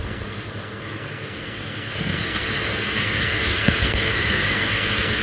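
Hands handling a plastic baby doll in knit clothes close to the microphone: a rustle that grows louder about two seconds in, with a few light knocks near the end, the last one the loudest.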